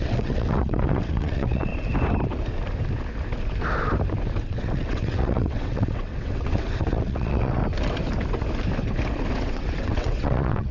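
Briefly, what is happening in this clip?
Downhill mountain bike descending a dirt trail at race speed: wind buffeting the microphone over the rumble of the tyres and frame, with frequent knocks and rattles from bumps and a few brief high squeaks.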